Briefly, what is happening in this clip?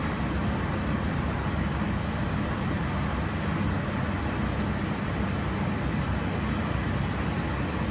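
Steady noise of air and engine inside a fighter jet's cockpit in cruise flight.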